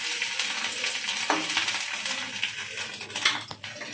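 Chopped garlic sizzling in hot oil in a nonstick kadai as a spatula stirs it, with a couple of sharp scrapes of the spatula against the pan; the sizzle drops away near the end as the stirring stops.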